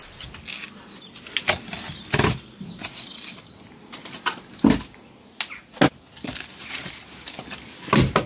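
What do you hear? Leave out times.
A string of sharp wooden knocks as split firewood pieces are handled and dropped onto a chopping block and concrete.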